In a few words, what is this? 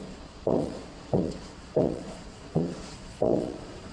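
footsteps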